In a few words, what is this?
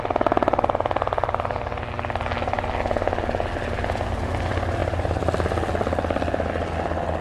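helicopter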